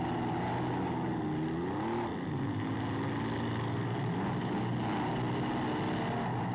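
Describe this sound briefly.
Demolition-derby trucks, vans and SUVs running hard in the arena: several engines revving up and down over and over.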